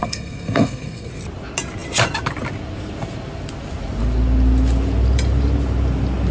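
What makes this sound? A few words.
frying meat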